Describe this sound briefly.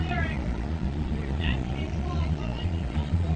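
Outdoor street ambience: faint, distant voices talking over a steady low rumble.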